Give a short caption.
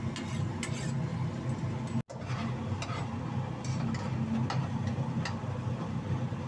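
Metal spatula scraping and tapping against a wok as meat and vegetables are stir-fried, in scattered strokes over a steady low hum.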